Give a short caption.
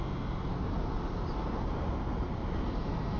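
Yamaha MT-03's parallel-twin engine running steadily under way, under heavy wind and road noise on the microphone.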